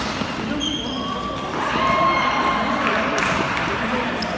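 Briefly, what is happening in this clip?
Badminton rackets striking a shuttlecock during a doubles rally: sharp cracks at irregular intervals, heard over steady background chatter in a large hall.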